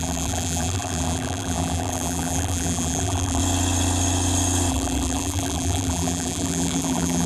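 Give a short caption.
Caterpillar D6R XL bulldozer's diesel engine working, its pitch sagging and recovering as it takes load.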